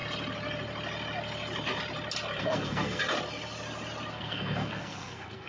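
Heavy diesel machinery running at a steady engine note, with a few knocks and clanks about two and a half to three and a half seconds in. About five and a half seconds in, the engine gets noticeably louder, as if working under load.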